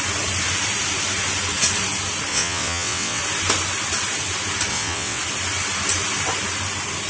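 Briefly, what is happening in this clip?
Boiled taro greens and chickpeas sizzling in hot oil in a kadai, a steady hiss.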